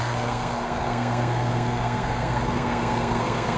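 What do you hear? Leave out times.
Briggs & Stratton engine of a remote-controlled rubber-tracked mower running steadily while the machine drives down a dirt slope. It grows louder as the mower approaches.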